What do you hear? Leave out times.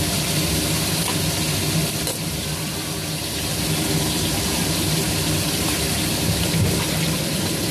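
Steady sizzling of food frying in a pan over a constant low hum, with scattered light taps of a knife on a wooden cutting board as string beans and squash are chopped.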